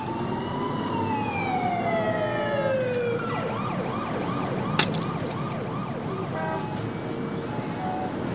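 City street traffic noise with an emergency-vehicle siren: a long wail that rises and then falls, then switches to a quicker yelp sweeping up and down about twice a second. A sharp click comes about five seconds in.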